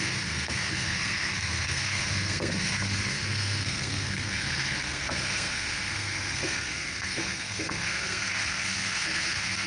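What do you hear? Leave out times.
Chopped onion and ginger-garlic paste sizzling steadily in mustard oil in a steel frying pan, stirred with a wooden spatula that scrapes and knocks against the pan now and then.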